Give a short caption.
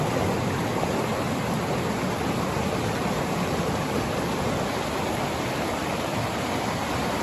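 A rocky waterfall cascade: white water rushing steadily over broad rock steps.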